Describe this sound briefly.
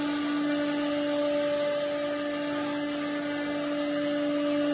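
Four-head CNC router spindle running steadily as it cuts a wood panel: a steady whine over a continuous rushing noise.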